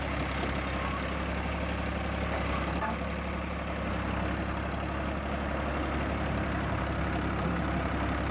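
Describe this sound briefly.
The 1982 John Deere 300B backhoe's three-cylinder gas engine runs steadily while the backhoe boom and bucket are worked.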